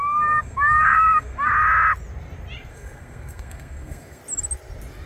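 Baby capuchin monkey calling three times in quick succession: short whistle-like calls that rise and then hold, the third harsher than the first two.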